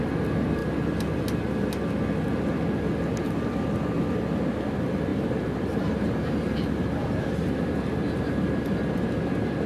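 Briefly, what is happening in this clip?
Steady cabin noise of an Airbus A321-211 in flight, heard at a window seat over the wing: an even roar of airflow and its CFM56-5B engines, with faint steady tones on top.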